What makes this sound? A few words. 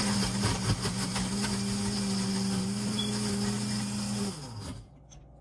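blender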